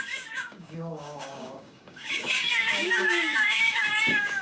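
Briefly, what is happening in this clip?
A cat yowling.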